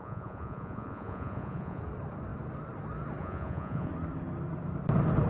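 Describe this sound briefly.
Ambulance siren on a fast yelp.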